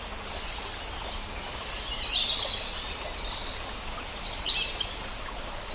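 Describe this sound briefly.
Rainforest ambience.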